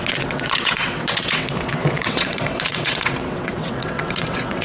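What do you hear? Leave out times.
Close-up crunching and crackling of candy: sharp crackles come in irregular clusters.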